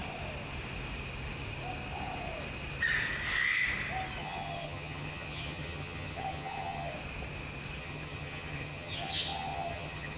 種瓜路, 桃米里 Puli Township - For woods
For woods, Bird sounds
Zoom H2n MS+XY
Nantou County, Taiwan, 25 April